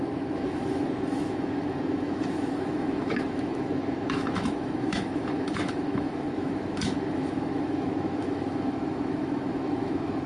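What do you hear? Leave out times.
Electric mini food chopper: first a few sharp plastic clicks and knocks.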